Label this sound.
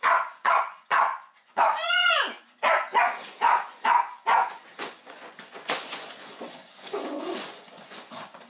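dog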